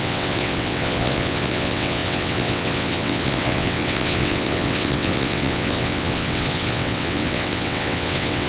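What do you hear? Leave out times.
Heavy rain falling steadily on a cobbled street and a canvas awning overhead.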